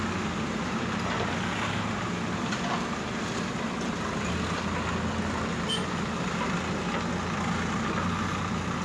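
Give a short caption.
JCB 3DX backhoe loader's diesel engine running steadily under load as it digs.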